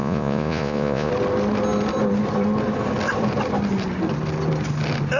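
Renault Mégane 3 RS Trophy's 2.0-litre turbocharged four-cylinder heard from inside the cabin, pulling hard on a back road. Its pitch rises slightly, then drops in steps as the revs fall near the end.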